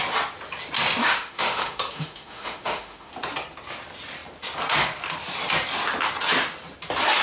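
Irregular metal clanks and knocks from a Rabaconda tire changer's arm and tire levers as a knobby dirt bike tire is worked off its rim. The loudest knock comes a little under a second in.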